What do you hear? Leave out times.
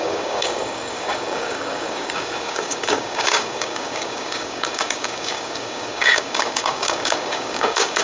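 Handling sounds from a Nikon SB-600 flash unit: scattered clicks of its buttons and sharp knocks and taps as it is picked up, turned and set down on a table.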